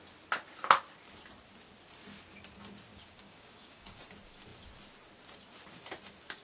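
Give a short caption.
Hoses at the back of a washing machine being handled: irregular sharp clicks and taps, thickest in the first two-thirds and thinning out later.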